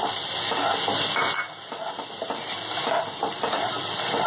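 Wooden spatula stirring and scraping chopped onion, tomato and peas around a non-stick frying pan, with a steady sizzle of the vegetables frying in butter. A sharp tap about a second in.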